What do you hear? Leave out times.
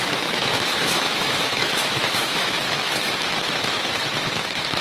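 Steady rain falling: an even, dense patter of drops on wet ground.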